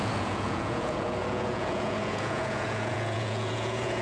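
Steady mechanical drone of a running motor, with a low hum that strengthens about three seconds in, over a wash of traffic-like noise.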